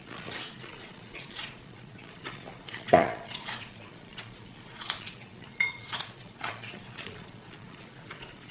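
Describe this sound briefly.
Eating sounds: chewing and smacking on food.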